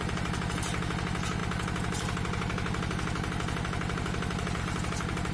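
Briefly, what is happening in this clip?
Two-wheel hand tractor's single-cylinder diesel engine running steadily with a rapid even beat while pulling a plough through hard, dry ground.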